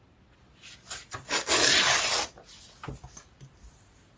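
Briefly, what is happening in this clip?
A sheet of paper torn by hand.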